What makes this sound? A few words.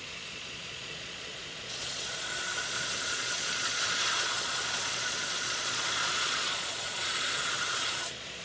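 belt grinder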